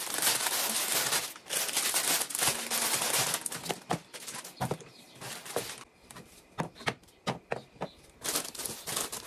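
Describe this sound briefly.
Irregular clattering and knocking of packaged groceries and plastic organizer boxes being handled and set down on cupboard shelves, with many sharp clicks and knocks and noisy handling sound between them.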